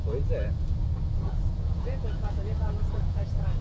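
Cabin noise of a moving bus: a steady, deep rumble of engine and road, with voices talking faintly over it.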